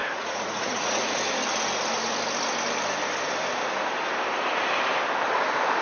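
Vintage Bedford coach driving past, its engine running steadily under the hiss of tyres on the road.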